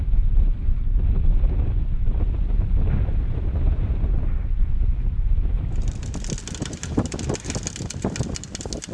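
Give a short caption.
Wind buffeting the microphone aboard a sailboat under sail, a heavy low rumble.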